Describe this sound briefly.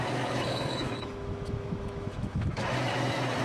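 Metal lathe turning a small spigot held in a three-jaw chuck. After a quieter steady hum with a couple of clicks.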